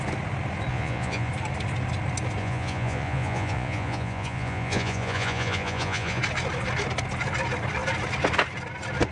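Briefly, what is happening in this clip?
Sauce heating and starting to bubble in a stainless steel frying pan on an induction cooktop, over a steady low hum.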